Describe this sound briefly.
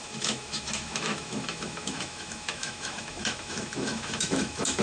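Hands working circuit boards loose inside an opened flat-screen TV: irregular clicks, taps and scrapes of board edges and plastic connectors.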